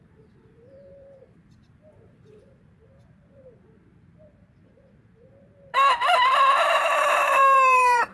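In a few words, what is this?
rooster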